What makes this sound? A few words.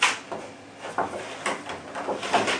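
plastic packaging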